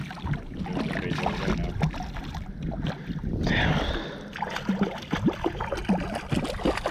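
Water lapping and gurgling against a small boat's hull, with many small splashes and clicks, and a louder rush of wind about three and a half seconds in.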